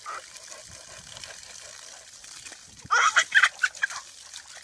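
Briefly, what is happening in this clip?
A baby's high-pitched squeals and shrieks of laughter.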